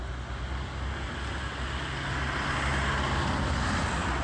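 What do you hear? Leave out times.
A road vehicle passing close by.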